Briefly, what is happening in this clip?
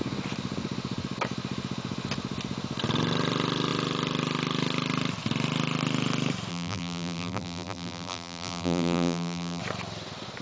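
A small mini dirt bike engine running and revving in bursts as the bike rides round a dirt track.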